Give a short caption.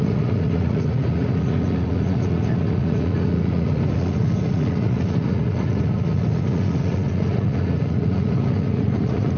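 Claas Axion 850 tractor's six-cylinder diesel engine running steadily, heard from inside the cab.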